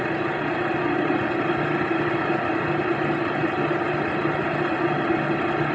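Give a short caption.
DCC sound decoder in a model Hitachi Class 800 bi-mode train, playing the standing unit's idling hum through its small speaker.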